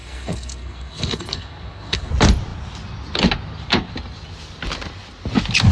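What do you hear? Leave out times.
Car doors being opened and shut, with a handful of sharp clicks and knocks from the door latches and handles.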